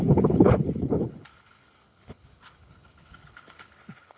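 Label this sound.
wind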